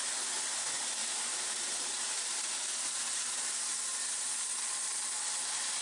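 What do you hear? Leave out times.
Marx 333 die-cast toy steam locomotive and its passenger cars running steadily around three-rail tinplate track: an even motor whir and the rolling noise of metal wheels on the rails, with a faint steady hum underneath.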